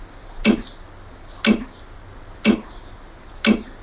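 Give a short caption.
Steady ticking, like a clock.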